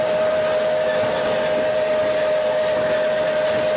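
Narrow-gauge steam locomotive's whistle held in one long, steady blast over a steady hiss of steam, heard from inside the engine's cab.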